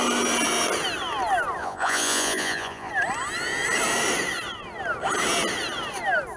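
Electric ducted-fan motor of an RC F-86 Sabre jet whining: a steady whine cuts off about half a second in, then the whine sweeps down and back up in pitch several times, fading near the end.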